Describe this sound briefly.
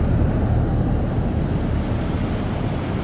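Ocean surf breaking and washing up a sandy beach, a steady rush of noise, with wind buffeting the microphone.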